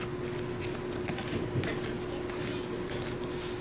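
Trading cards being handled and flipped through by hand, with a few light clicks and slides of card stock, over a steady hum.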